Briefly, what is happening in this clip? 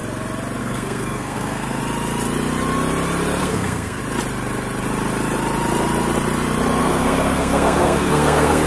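Underbone motorcycle engine running and revving up in repeated rising sweeps, getting louder as the bike gathers speed.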